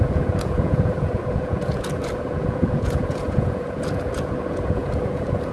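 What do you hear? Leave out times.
A plastic 6x6 speed cube being turned by hand: scattered quick clicks and clacks of its layers turning, in little clusters, over a steady low hum with a faint steady tone.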